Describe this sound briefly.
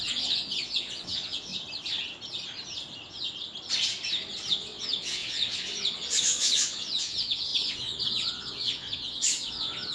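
A flock of two-week-old chicks peeping constantly, a dense chorus of high, short cheeps.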